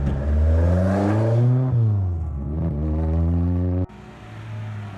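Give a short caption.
A car engine revving hard under acceleration.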